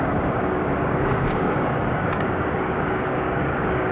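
Steady road and engine noise of a moving car, heard inside the cabin, with a faint steady hum and a few light ticks.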